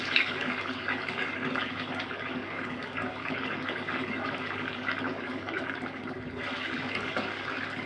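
Bathroom basin tap running, its thin stream splashing into a ceramic washbasin and over the mouth of a cat drinking from it. The hiss softens for a few seconds midway and comes back brighter about six seconds in.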